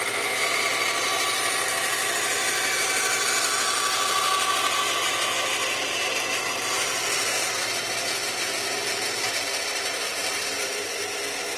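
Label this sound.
band saw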